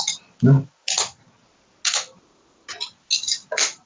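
About eight short, sharp clicks of computer input (mouse or keyboard), irregularly spaced, made while the pen annotations are being wiped from the lecture slide.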